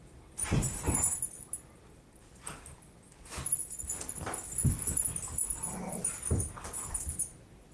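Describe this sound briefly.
Greyhounds playing over a plush toy: irregular scuffling and knocks of paws and bodies.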